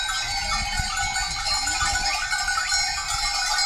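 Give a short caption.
Many livestock bells on a moving herd of goats and sheep, jangling and clanking continuously, with a few bleats. Irregular low rumbling bursts run underneath.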